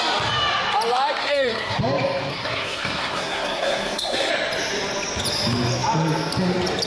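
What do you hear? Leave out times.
Basketball bouncing on a hardwood gym floor, with indistinct voices of players and spectators throughout, all echoing in the hall.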